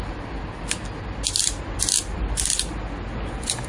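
Small bit ratchet clicking in several short bursts as it is worked back and forth, turning a hex-head bolt on a motorcycle engine.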